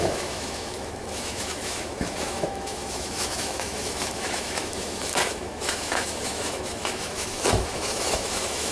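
Bubble wrap and plastic packaging rustling and crinkling as it is handled, with irregular clicks and crackles and a couple of sharper snaps, about five and seven seconds in.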